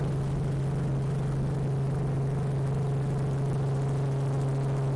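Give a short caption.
Small helicopter lifting off, its rotor and engine noise swelling with a rising tone.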